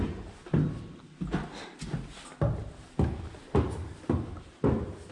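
Footsteps on bare wooden stair treads and subfloor, even heavy thuds about two a second.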